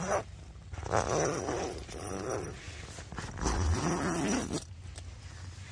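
Tarptent Scarp 1 tent door zip being pulled open by hand in three rasping strokes, the last ending about four and a half seconds in.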